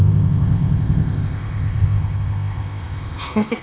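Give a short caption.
2003 Subaru WRX's turbocharged flat-four with an aftermarket exhaust, heard from inside the cabin while driving. Its pitch rises and falls a couple of times as it pulls.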